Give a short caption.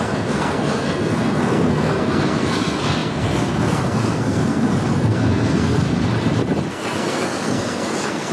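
Freight cars of a mixed manifest train (tank cars, boxcars and covered hoppers) rolling past, a steady loud din of steel wheels on the rails.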